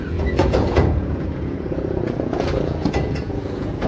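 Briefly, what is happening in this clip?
Thin sheet-metal kiosk door being handled: a few sharp knocks and clanks.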